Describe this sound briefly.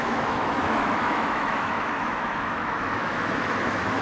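Kominato Railway KiHa 200 diesel railcar running as it approaches and passes close by.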